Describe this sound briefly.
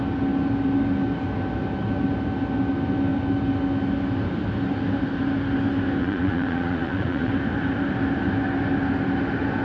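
Inside a Bombardier Innovia ART 200 metro car: a steady hum from the stationary train.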